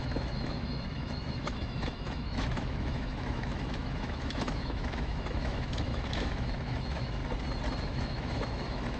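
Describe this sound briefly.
Mobility scooter on the move: its electric drive motor whines high over the rumble of its wheels on the paving slabs.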